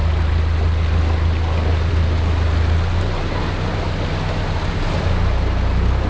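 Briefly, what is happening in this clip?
Narrowboat's diesel engine running under way.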